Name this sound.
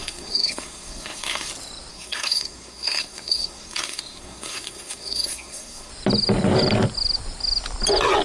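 crickets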